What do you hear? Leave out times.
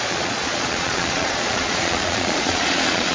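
Small waterfall splashing into a shallow rocky pool: a steady rush of falling water that grows slightly louder.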